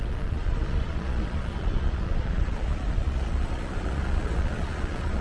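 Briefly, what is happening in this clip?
City street ambience with a steady rumble of road traffic, changing abruptly a few times as the shots cut.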